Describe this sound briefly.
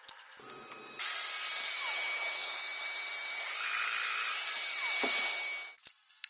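Workshop sounds.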